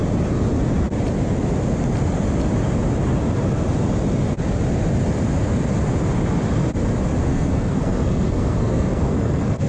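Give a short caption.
Loud, steady rush of water pouring over a dam spillway and churning through the river rapids below it.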